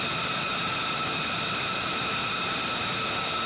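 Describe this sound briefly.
B-2 Spirit's turbofan jet engines running steadily at idle: a constant high whine made of several steady tones over a rushing hiss.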